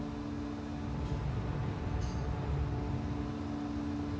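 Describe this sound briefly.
Steady hum and low rumble of die-casting machinery running.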